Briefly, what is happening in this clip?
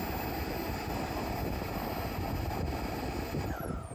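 Turbine engine of a radio-controlled scale F-86 Sabre jet model, a steady high whine as it flies a low pass.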